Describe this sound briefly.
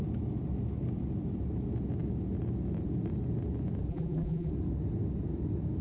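Steady low rumble of an airliner's jet engines and rushing air, heard inside the passenger cabin as the plane climbs after takeoff.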